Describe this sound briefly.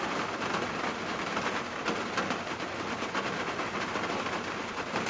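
Rain pattering steadily on a parked car's roof and windshield, heard from inside the closed cabin as an even hiss made of countless small drop taps.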